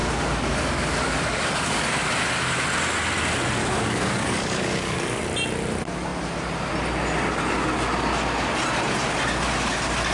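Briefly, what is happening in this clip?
Old diesel trucks, a Hino Ranger and a Nissan Diesel, driving past one after another, engines running with tyre and road noise.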